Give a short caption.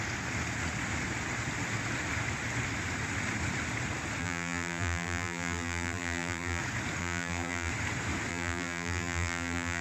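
River water rushing over a low ledge of rocks in a small cascade: a steady, even rush with no change in strength.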